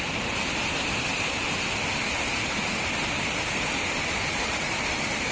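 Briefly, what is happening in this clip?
Rain-swollen monsoon waterfall in full flood, water rushing and churning over rocks in a steady, unbroken wash of noise.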